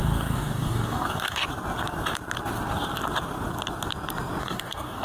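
Crinkling and crackling of a foil snack pouch being handled, sharp crackles coming thick from about a second in, over a steady low rumble.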